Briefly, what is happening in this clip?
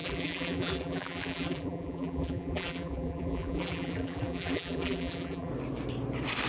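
Rustling, with scattered light knocks and clicks at irregular intervals, of objects being handled and moved about. A low steady hum lies under it.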